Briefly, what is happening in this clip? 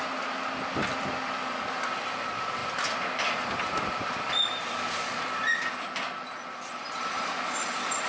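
A John Deere tracked excavator's diesel engine runs steadily as it demolishes a building, with scattered knocks of debris.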